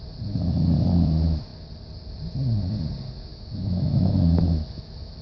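Golden retriever snoring in its sleep: two loud rumbling snores about three seconds apart, each about a second long, with a softer, pitch-sliding breath between them.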